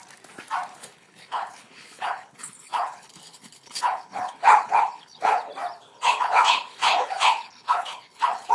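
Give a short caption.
Boston terrier barking excitedly at a ball, in runs of short, quick barks with pauses between.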